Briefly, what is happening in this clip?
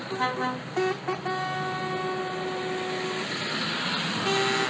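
Lorry air horns blasting as the trucks pass: a string of short honks.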